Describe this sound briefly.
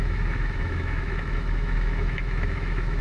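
ATV engine running continuously as the quad rides a rough, rocky and root-covered trail, its note swelling louder a couple of times. Occasional knocks and rattles come from the machine jolting over the bumps.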